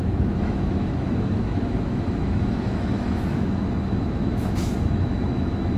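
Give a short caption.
Class 73/9 electro-diesel locomotive's MTU diesel engine running steadily while the loco stands, a continuous low rumble with a faint steady high whine.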